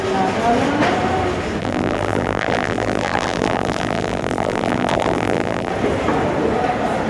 Torbogen, Salzburg, Österreich - In einem Torbogen
Eine Touristengruppe kommt vorbei und lauscht einer Reiseleiterin.